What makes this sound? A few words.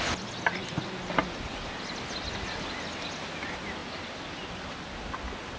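outdoor ambience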